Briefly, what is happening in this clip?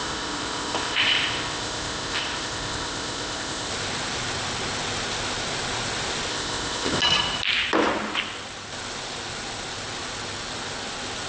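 Snooker balls clicking sharply.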